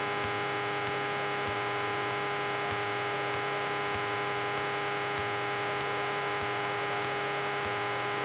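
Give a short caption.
Steady drone and electrical hum of a Cessna 172 in flight, heard through the cockpit headset and radio audio feed, with no change in pitch or level.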